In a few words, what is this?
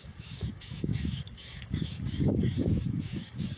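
spray can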